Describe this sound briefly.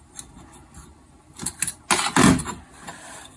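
Piston ring expander pliers spreading a piston ring over a piston and releasing it into its groove. A few light metallic clicks.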